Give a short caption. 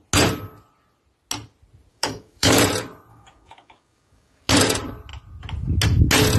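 Sharp metal taps and clicks, about a dozen at irregular spacing, each with a brief high ring, as a screwdriver works against the Bendix drive of a Paris Rhone starter held in a bench vise.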